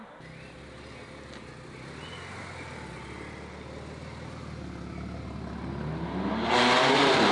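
Modified BMW's engine running low and steady, then accelerating hard about seven seconds in: a short, loud burst of revs rising in pitch that eases off after about a second.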